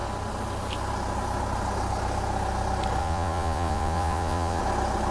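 Steady mechanical drone of airport ramp machinery running near a parked jet airliner: a low hum with a constant whine on top.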